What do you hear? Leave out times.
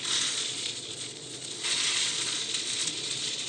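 Pieces of Japanese leek searing in a hot frying pan on a gas stove.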